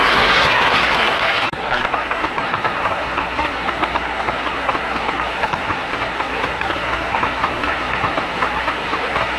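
A steady hiss that cuts off abruptly about one and a half seconds in, then a run of short soft clicks, several a second, from a roe deer drinking at the icy water's edge.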